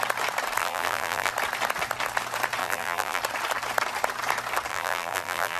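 Crowd applause: many hands clapping, starting abruptly out of silence and thinning out near the end.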